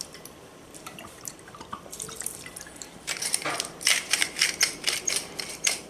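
Hand-twisted stainless-steel pepper mill grinding: a quick run of crisp clicks, about four or five a second, starting about three seconds in, after a few faint small ticks.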